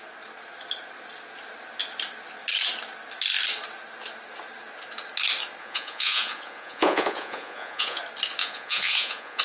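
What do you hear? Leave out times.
Beyblade ripcord launcher ratcheting.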